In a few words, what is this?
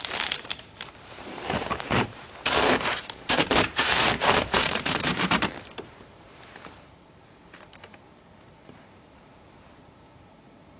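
plastic bag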